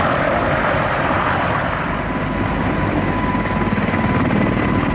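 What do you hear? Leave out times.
Mil Mi-26 heavy-lift helicopter running at close range: a steady rumble of rotor noise with a thin, steady whine from its two turboshaft engines.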